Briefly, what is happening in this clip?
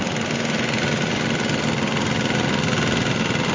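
Single-cylinder Kubota diesel engines of two-wheel walking tractors running steadily as they pull loaded trailers through mud. The engine sound shifts abruptly a few times.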